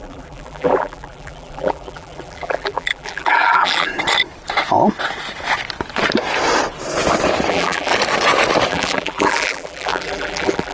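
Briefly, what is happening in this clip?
Plastic ration packaging crinkling and being handled as rubbish goes into a bag.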